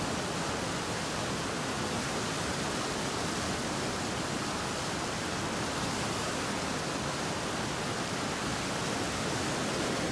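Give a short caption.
Rushing river rapids.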